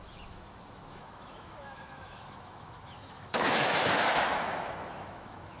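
A single rifle shot from a Tikka UPR in 6.5 Creedmoor, about two-thirds of the way in: one sharp crack with a long echo fading over about two seconds.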